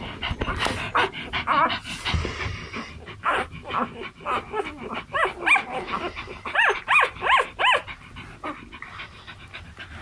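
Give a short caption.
Newborn puppies, six days old, squeaking and whimpering in short, high cries that rise and fall in pitch.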